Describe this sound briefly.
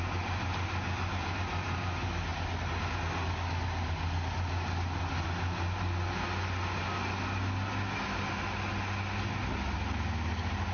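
Heavy diesel earthmoving machinery running steadily with a strong low engine hum.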